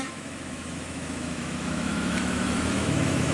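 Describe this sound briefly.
Scania P-series heavy tractor unit's diesel engine pulling a low-loader carrying a tracked excavator, with its horn sounding.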